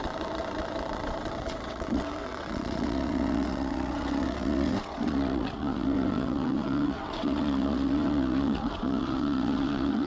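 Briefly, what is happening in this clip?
Beta enduro motorcycle engine running under the rider, revved in repeated short surges of throttle as it works over rock.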